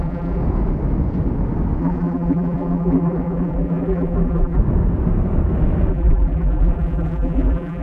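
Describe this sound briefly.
Twin-engine jet airliner's engines at takeoff power as it rolls down the runway: a loud, steady low rumble with a rushing hiss.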